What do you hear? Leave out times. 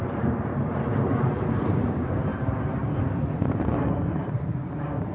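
Jet airliner's engines running as it climbs out overhead after takeoff.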